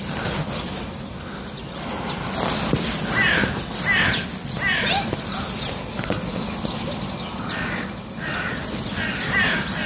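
A dhole pack calling: many short, high-pitched calls that fall in pitch, scattered and overlapping through most of the stretch. There are a couple of sharp knocks, the loudest about two and a half seconds in.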